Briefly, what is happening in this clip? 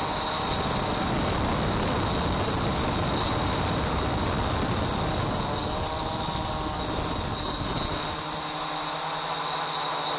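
Walkera Voyager 3 quadcopter's brushless motors and propellers whining steadily, heard through its onboard camera.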